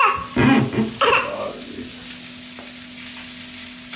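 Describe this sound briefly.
A small plastic toy keyboard handled and knocked against a plastic high-chair tray.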